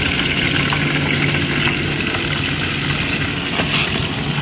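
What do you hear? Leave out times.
Battered fish frying in a pan of hot oil on a portable camp stove, sizzling steadily.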